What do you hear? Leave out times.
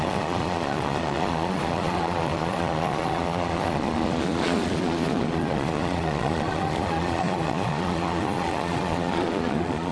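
Freight train of open-top steel wagons rolling past close by: a steady rumble of wheels on the rails.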